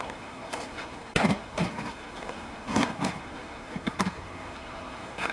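Stone blocks being set down and shifted on soil: a handful of dull knocks and scrapes, the loudest about a second in.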